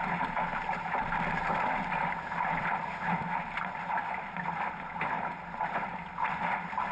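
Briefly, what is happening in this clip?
Steady rush and splash of water streaming along the hull of a 505 sailing dinghy moving fast under sail.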